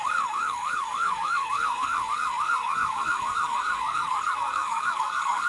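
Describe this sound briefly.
Gantry crane's warning siren sounding continuously.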